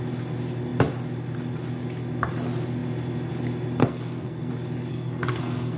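Bread dough being kneaded by hand in a plastic basin: a dull thump as the dough is pushed against the basin about every second and a half, over a steady low hum.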